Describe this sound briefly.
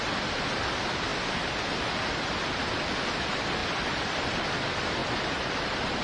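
River rapids below a dam rushing steadily, an even, unbroken roar of moving water.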